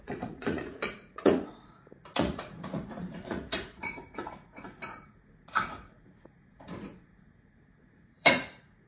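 Crockery clinking and knocking as cups and bowls are moved about on a kitchen shelf: a busy run of clatter for several seconds, then two single sharp knocks near the end.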